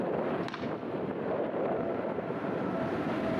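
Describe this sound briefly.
Boeing 737 MAX's CFM LEAP-1B jet engines on landing approach.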